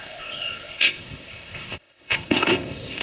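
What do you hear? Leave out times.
Metal ladle clinking against an aluminium wok, a few sharp knocks over a low background.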